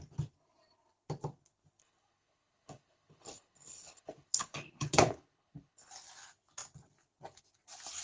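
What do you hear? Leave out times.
Plastic laptop battery case being pried and cut open with a hook-bladed knife: a string of clicks, cracks and knocks.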